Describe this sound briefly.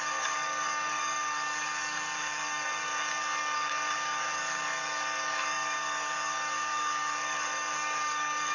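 Outrigger boat's engine running steadily underway, a constant drone with no change in pitch.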